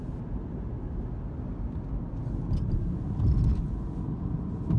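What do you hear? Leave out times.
Car pulling away from a standstill and driving on, heard from inside the cabin.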